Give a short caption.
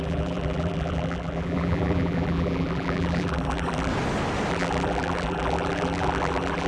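E956 ALFA-X Shinkansen test train running past at close range: a steady rumble and rush of wheels and air with a whine of several electric tones.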